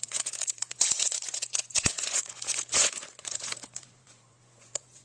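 Foil wrapper of a 2005 Finest football card pack being torn open and crumpled by hand: a dense run of crinkling and crackling for about four seconds, then a few faint clicks.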